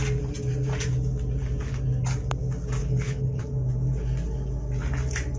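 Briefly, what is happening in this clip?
A steady low hum under many short clicks and knocks, with faint voice-like sounds.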